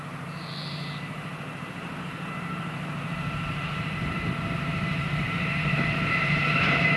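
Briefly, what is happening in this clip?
Class 70 diesel locomotive approaching and passing with an intermodal freight train. Its engine drone grows steadily louder.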